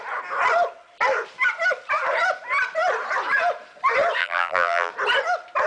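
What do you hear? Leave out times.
Dog baying a hog.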